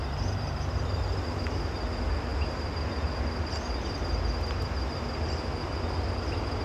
Sound effects > Animals
peaceful atmosphere and animal sounds
animals, amazonia, birds, naturaleza, nature